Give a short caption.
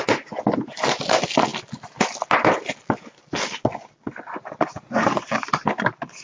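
Foil wrapper of a baseball card pack being handled, torn open and crinkled, with scattered clicks of card handling.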